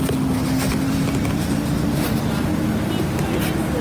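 Steady low engine hum, with a single sharp click about a third of a second in.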